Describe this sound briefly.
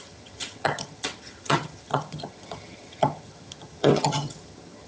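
A few scattered knocks.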